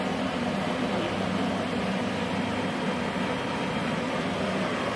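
Steady whirring hum of running machinery, without change.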